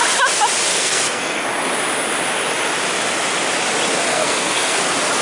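Waterfall pouring into its plunge pool: a steady, unbroken rush of falling and churning water, with faint voices about half a second in.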